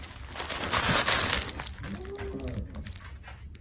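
Paper wrapping on a gift package crinkling as it is handled close to the microphone, loudest about a second in. It is followed by a fainter, short voice-like sound.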